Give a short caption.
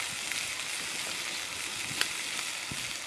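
Stuffed frogs frying on a hot, oiled flat stone over a wood fire.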